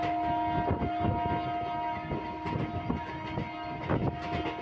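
MEMU electric train running along the track, its wheels clacking irregularly over the rail joints. A long steady multi-tone sound starts suddenly at the beginning and holds for about five seconds over the running noise.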